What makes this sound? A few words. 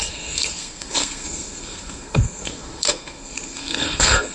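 fishing reel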